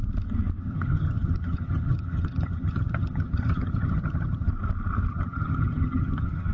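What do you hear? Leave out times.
Mountain bike riding down a dirt trail as heard by an action camera on the moving bike or rider: a steady rumble of wind on the microphone and tyres rolling over dirt, with frequent small rattles and knocks from the bike over bumps.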